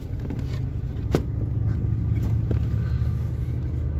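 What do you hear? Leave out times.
A car door opened from inside and someone climbing out and walking.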